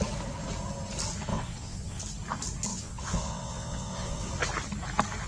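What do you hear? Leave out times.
Macaque monkeys' short calls and grunts among the branches, with scattered sharp clicks and rustles over a steady outdoor background.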